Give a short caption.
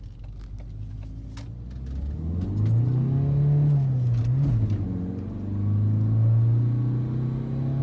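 Ford Courier van's engine heard from inside the cab: running low and steady.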